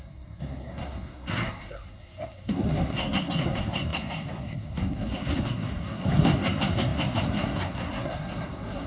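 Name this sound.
crane engine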